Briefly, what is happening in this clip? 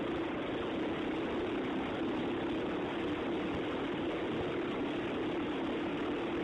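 A 2001 Honda TRX90 ATV's small engine runs steadily as it tows a Power Wheels Jeep on a rope, mixed with the toy's plastic wheels sliding over pavement and grass. It is a loud, unbroken noise that does not change.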